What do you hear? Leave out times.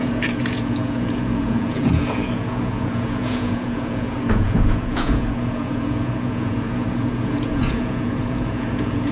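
A lemon squeezed by hand over a bowl: juice dripping and squishing of the fruit, with a few light clicks and knocks. A steady low hum runs underneath.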